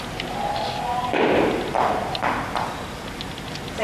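An obedience dumbbell thrown onto indoor turf: it lands with a sharp knock about a second in, then bounces three more times, each bounce quicker and fainter than the last.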